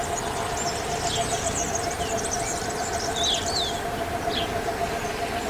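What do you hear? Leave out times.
Level crossing warning bell ringing on and on with rapid strokes, a steady ring that signals the barriers are down for an approaching train. Small birds chirp over it.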